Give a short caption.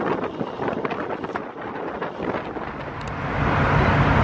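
Ride noise on board a 1982 Ikarus 280.02 articulated bus filmed at an open window: wind on the microphone and road noise.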